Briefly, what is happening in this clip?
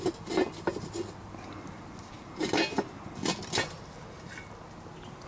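Cast iron Dutch oven lid knocking and clinking against the pot as it is handled.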